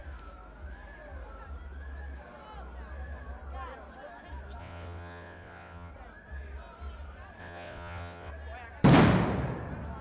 via Labicana
Rome Riot
The explosions are provoked by demostrants' homemade bombs
Rome, Italy, October 2011